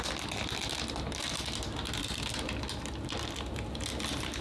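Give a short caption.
Baking parchment rustling and crinkling as it is peeled off a cake, with light clicks and clatters of a metal cake tin on a wire cooling rack.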